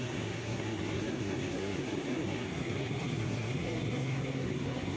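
Diesel engines of parked fire engines running steadily, a continuous low drone.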